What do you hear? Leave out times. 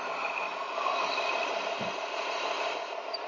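Radio-controlled scale trucks and a model wheeled excavator running, giving a steady engine-like drone with held tones. A few short high beeps and hisses come over it.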